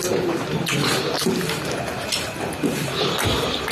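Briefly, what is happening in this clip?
A child chewing a mouthful of rice and meat curry with the mouth open, giving a run of sharp, irregular wet mouth smacks and clicks.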